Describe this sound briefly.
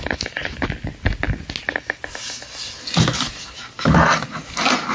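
A cardboard action-figure box being handled and opened: irregular clicks, taps and crinkles of cardboard and plastic packaging.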